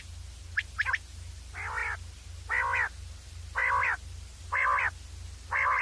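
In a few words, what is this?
quail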